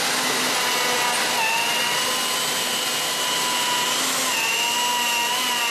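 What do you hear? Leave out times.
Router fitted with a large flattening bit running in a slab flattening jig, surfacing a maple and epoxy slab, with dust extraction running. A steady whine over the rush of the extraction, its pitch dipping briefly a few times as the bit takes load.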